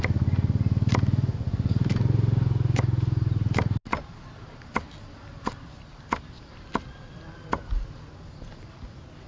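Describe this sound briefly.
Kitchen knife chopping red chillies on a thick wooden chopping block.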